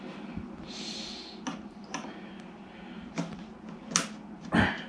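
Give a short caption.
Scattered sharp clicks and light knocks from a small hand tool and fingers working at a black box.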